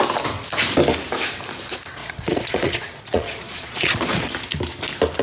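Scattered light clicks and knocks of plates, cups and hands being handled at a table during eating.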